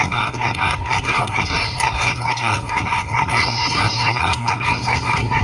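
A small dog lapping whipped cream from a paper cup, a quick, even run of wet licks at several per second.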